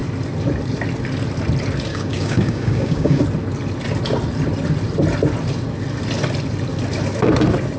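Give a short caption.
Kitchen tap running steadily into a sink while beetroots are washed under it.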